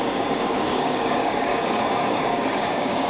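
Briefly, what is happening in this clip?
Handheld torch flame burning steadily on its minimum setting, a loud, even rushing hiss played over wet acrylic paint to bring up cells.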